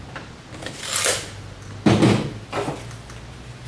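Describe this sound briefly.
Handling noises as a tape measure is worked along a nylon strap on a table: a series of short, sharp clicks and scrapes.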